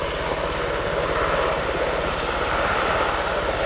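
CH-148 Cyclone military helicopter flying past, its twin turboshaft engines running and its rotor blades beating in a fast, even rhythm. It grows slightly louder.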